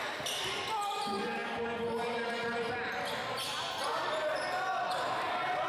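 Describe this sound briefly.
Indoor basketball game in an echoing gym: a basketball bouncing on the hardwood floor among the continual calls and chatter of players and spectators.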